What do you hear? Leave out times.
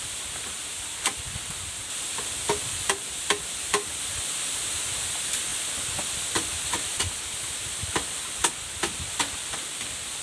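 Bamboo being worked by hand: scattered knocks and taps as poles are fitted into a wall frame.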